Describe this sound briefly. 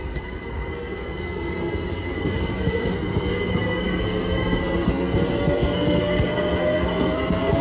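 GWR Class 387 electric multiple unit on the adjacent line, its traction motors whining and rising steadily in pitch as it picks up speed.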